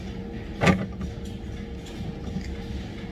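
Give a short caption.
Compressed air hissing from a pneumatic tool.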